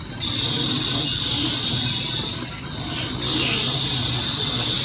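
Stepper motors of a small desktop CNC machine running as its axes are jogged from a handwheel pendant: a high, steady whine that comes in about half a second in, wavers and drops away briefly around three seconds, then returns, over a low hum.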